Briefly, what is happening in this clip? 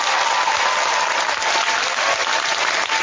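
Applause-like sound: a dense, steady patter of many small claps or crackles.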